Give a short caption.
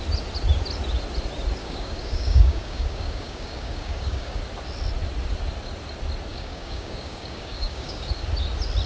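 Outdoor ambience: wind buffeting the microphone in an uneven low rumble, with a few short bird chirps and a steady high insect trill.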